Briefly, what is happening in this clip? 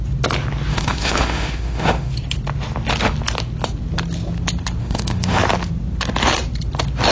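Thin vinyl of an Intex beach ball crinkling and tearing as it is crushed under a boot: an uneven string of sharp crackles and rustles.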